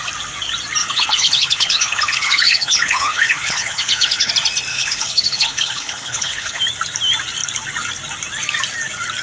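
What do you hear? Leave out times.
Many birds chirping and calling at once in a dawn-chorus-like tangle of short rising and falling notes. Bursts of fast trilling come and go several times.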